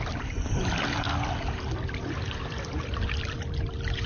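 Water splashing and lapping at the side of a boat where a hooked tautog is held at the surface on the line. A faint steady hum runs underneath.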